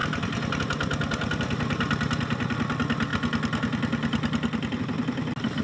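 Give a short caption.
Kubota RT140 power tiller's single-cylinder diesel engine running steadily under load as it pulls a trailer of rice sacks through mud.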